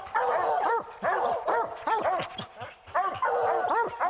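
Several bear hounds barking at the foot of a tree, short rising-and-falling barks overlapping in quick bursts with brief lulls between them. This is tree barking, the sign that the hounds have a bear treed.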